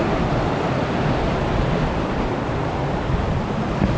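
Fell river rushing over rocks in small rapids and white water: a steady, even roar of flowing water.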